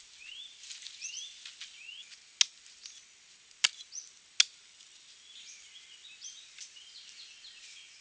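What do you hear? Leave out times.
Small birds chirping busily throughout, over dry leaf litter rustling. Every so often wooden branches crack and knock sharply as they are dragged and set down.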